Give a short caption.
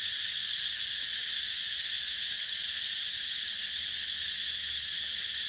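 Dense insect chorus: a loud, steady, high-pitched drone that does not change.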